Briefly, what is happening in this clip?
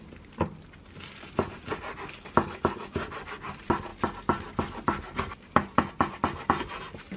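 Plastic food-prep gloves crinkling as hands press and roll gimbap fillings on seaweed.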